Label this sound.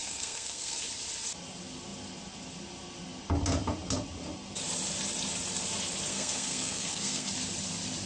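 frying food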